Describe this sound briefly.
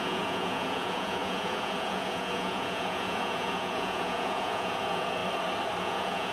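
Sandblasting gun in a blast cabinet running steadily: a loud, continuous hiss of compressed air and abrasive grit as it strips layers of paint off a cast-iron radiator.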